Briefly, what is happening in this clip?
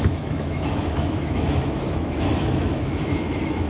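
R160B subway car running at speed, heard from inside the car: a loud, steady rumble of wheels on rails.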